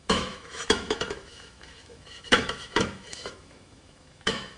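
A spatula scraping margarine out of a small bowl into a stainless steel mixing bowl: about five short scrapes and clinks of the spatula and bowls.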